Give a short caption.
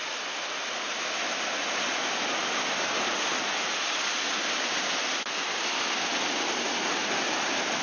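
Ocean surf from a waist-high typhoon swell breaking on a sandy beach.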